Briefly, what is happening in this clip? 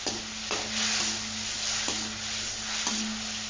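Masala of onion, tomato and spices frying in a metal karai sizzles loudly as a little water hits the hot oil.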